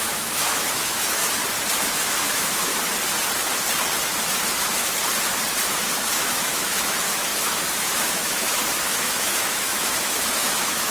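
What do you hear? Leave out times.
Water fountain running: falling water making a steady, even splashing rush, unbroken throughout.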